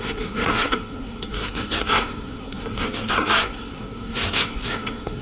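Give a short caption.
Knife slicing and dicing a tomato on a plastic cutting board.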